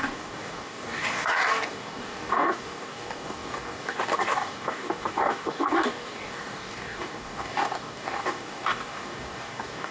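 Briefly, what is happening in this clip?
Irregular clicks, knocks and scrapes of a plastic wheel being worked onto and off a metal axle rod on an air compressor's plastic housing.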